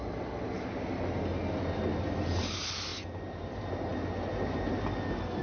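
Diesel switcher locomotive running with a steady low hum as it slowly tows a dead steam locomotive, with rail and wheel noise. A short hiss of air about two and a half seconds in.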